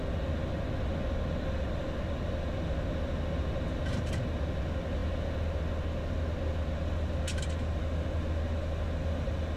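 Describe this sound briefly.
Steady flight-deck noise of a Boeing 737-800 climbing after takeoff: a constant low hum with air rush and a steady mid tone.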